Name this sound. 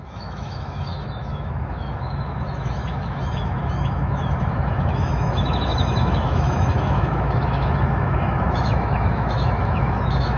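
traffic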